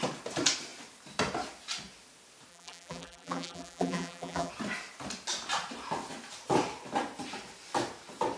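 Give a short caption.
An American Staffordshire terrier's paws and claws scrabbling and knocking on bare wooden floorboards as she spins chasing her tail.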